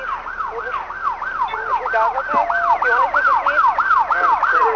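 Emergency vehicle siren sounding a fast yelp, its pitch sweeping up and down about three times a second. Near the middle the sweeps cross as if a second siren overlaps, and there is a brief steady tone and a single knock.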